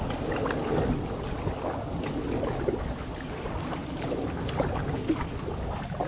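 Water splashing and lapping around a kayak on a lake, with wind rumbling on the microphone.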